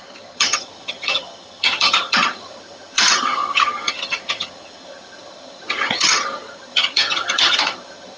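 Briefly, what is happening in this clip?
Computer keyboard typing: irregular keystrokes in short clusters with pauses between them, faint, over a faint steady hum.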